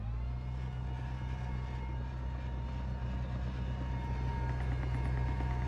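Diesel engine of a Komatsu D31P crawler bulldozer running steadily under load, its pitch rising a little at the start.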